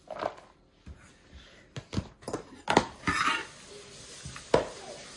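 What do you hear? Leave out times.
Kitchen utensils and dishes clattering: scattered short knocks.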